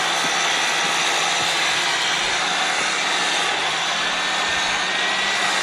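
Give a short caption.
EGO POWER+ power head running steadily with the 22-inch bristle brush attachment, its electric motor whining as the spinning bristles sweep through dry lawn grass.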